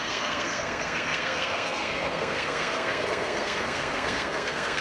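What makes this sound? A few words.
aircraft engine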